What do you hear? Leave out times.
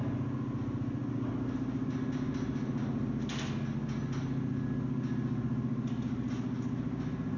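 Vintage Otis freight traction elevator running: a steady, loud mechanical hum with a few sharp clicks.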